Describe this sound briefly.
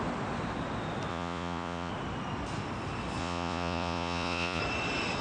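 Boeing F-15SG Strike Eagle jet fighter on landing approach.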